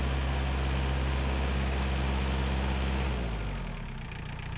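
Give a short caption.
TYM compact tractor's diesel engine running steadily at about 2000 rpm, half throttle, while its front loader is raised, curled and lowered through its full range.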